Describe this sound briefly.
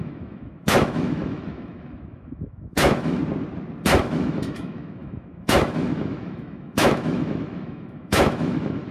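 AR-style rifle fired semi-automatically in slow, aimed shots.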